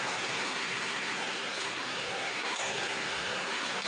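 A sauce-dipped birria taco frying in a pan: a steady sizzle, with a few faint clicks.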